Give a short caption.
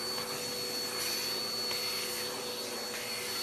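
Vacuum cleaner running steadily over carpet through its hose wand, with a steady high motor whine.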